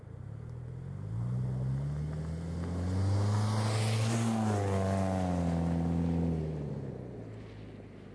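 Subaru Forester XT's turbocharged flat-four, running through an aftermarket exhaust with Nameless 5-inch mufflers and a resonated STI midpipe, accelerating: the exhaust note climbs in pitch for a few seconds and is loudest around the middle. It then drops in pitch and fades as the car lets off and moves away.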